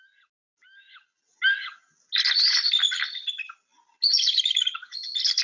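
Bald eagle calling: a few short, high whistled notes, then two longer bouts of rapid, high chittering, a giggling series almost like laughter.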